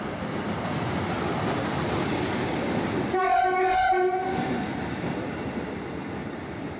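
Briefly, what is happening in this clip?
WM-15A rail maintenance motor car, hauling a ballast hopper wagon, rolls past with its diesel engine and wheel noise rising to a rumble as it comes close and fading as it moves away.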